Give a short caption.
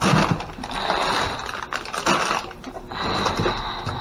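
Rummaging through bags and packaged food in a dumpster: irregular rustling and scraping.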